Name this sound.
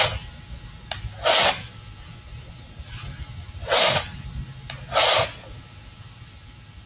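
breathing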